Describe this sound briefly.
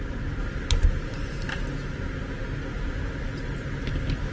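Handling noise at a workbench over a low, steady background rumble.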